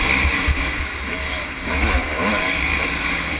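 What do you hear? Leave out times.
Dirt bike engine under way, its pitch rising and falling again and again as the rider works the throttle, over a steady low wind rumble on the bike-mounted microphone.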